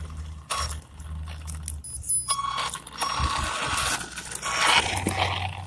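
Hosim 9125 1/10-scale RC truck driving slowly on asphalt: its motor and gears whirr with light mechanical clicks, and a few short high beeps come about one and a half seconds in.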